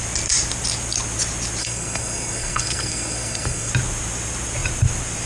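Scattered faint clicks and snips of kitchen shears cutting the fins off redtail perch, with light taps and knocks of the fish and shears on a ceramic plate. The sharpest click comes about half a second in, and a duller knock about five seconds in.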